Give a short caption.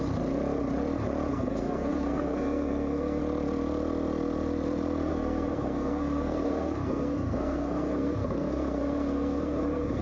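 Motorcycle engine running steadily under way, its pitch shifting a little with the throttle, with a few brief clicks and rattles.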